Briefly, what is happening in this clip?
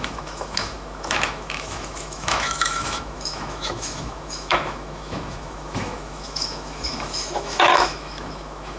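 Pieces of pine board and blue plastic one-hand bar clamps being handled and tightened on a wooden workbench: scattered knocks and clicks.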